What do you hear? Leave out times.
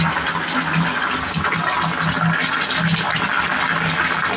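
Pot of rice boiling, a faint, irregular bubbling and crackle.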